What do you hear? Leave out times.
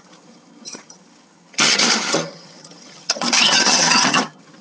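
Pieces of scrap metal being thrown into a scrap bin, clanking and clattering in about a dozen irregular crashes, some with a short metallic ring.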